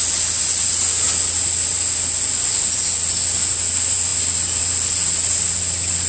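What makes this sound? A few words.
insects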